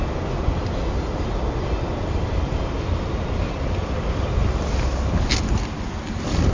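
Hyundai Santa Fe engine idling in park, a steady low rumble heard from inside the cabin, with a few light clicks around five and a half and six and a half seconds in.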